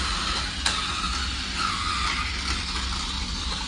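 Battery-powered toy bullet train running along its plastic track, the motor and gears whirring with a steady rattle of wheels on the track, and a sharp click about a second in.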